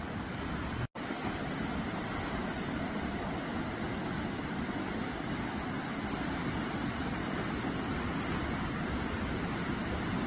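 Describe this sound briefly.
Ocean surf breaking and washing in.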